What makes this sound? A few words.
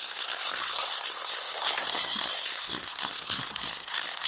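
fly reel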